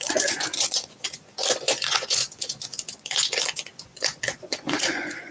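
Foil wrapper of a Pokémon trading-card booster pack crinkling as it is torn open by hand: a quick, irregular run of sharp crackles with brief pauses.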